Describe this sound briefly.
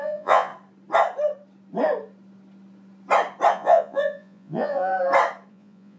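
A Frenchton (French bulldog–Boston terrier mix) barking repeatedly, in single sharp barks and quick runs of several, with short pauses between.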